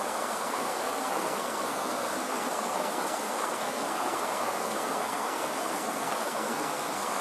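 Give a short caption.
Small rocky mountain creek rushing over stones and shallow riffles, making a steady rush of running water.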